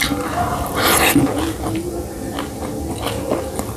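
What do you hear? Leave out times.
A man chewing and biting mouthfuls of roti dipped in egg curry, with a steady stream of short wet mouth clicks and crunches.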